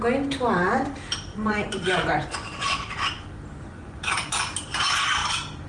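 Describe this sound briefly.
A whisk and a spoon working in a glass mixing bowl: eggs being whisked, yogurt scraped off a spoon into the bowl, and a few sharp clinks of the spoon tapped against the glass.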